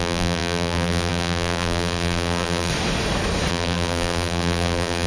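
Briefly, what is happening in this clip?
Empty covered hopper cars of a freight train rolling past, a steady rumble of steel wheels on the rails.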